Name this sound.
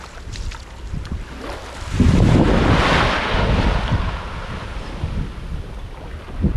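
waves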